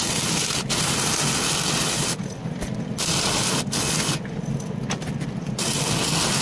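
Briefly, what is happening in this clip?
Arc welding on a steel trailer frame.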